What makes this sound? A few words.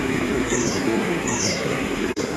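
bird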